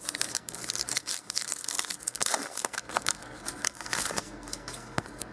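2013 Topps Archives football trading cards being handled by hand, with the pack wrapper crinkling and the cards sliding and flicking against each other in many small irregular clicks and rustles.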